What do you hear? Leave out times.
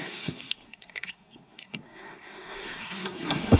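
Rustling and scattered small clicks of clothing and fishing gear being handled in an inflatable boat.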